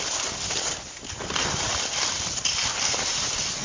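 Skis sliding and scraping over snow on a downhill run, with wind rushing over the microphone. The noise is steady and eases briefly about a second in.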